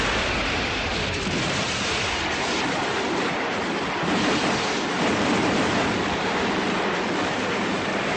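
Continuous heavy rushing roar of a multiple-rocket-launcher and artillery barrage, dense and unbroken, with no single bang standing out.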